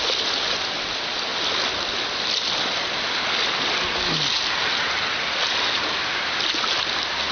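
Steady rushing of a shallow, fast-flowing river over a rocky riffle.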